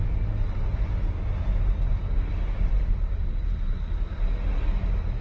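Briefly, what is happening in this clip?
Low, steady in-cabin rumble of a 2018 Volvo XC90 D5 on the move, its four-cylinder diesel engine and tyre noise heard from inside the car.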